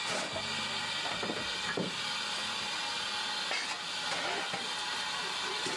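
Steady steam hiss on the footplate of a 1924 Hudswell Clarke steam locomotive, with scrapes and a few sharp knocks of a coal shovel as the fire is fed through the firehole.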